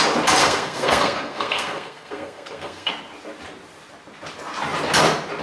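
Fabric rustling and handling noises as underpants are pulled down a seated person's legs and off the feet, with short knocks and bumps throughout. The loudest knocks come about half a second in and about five seconds in.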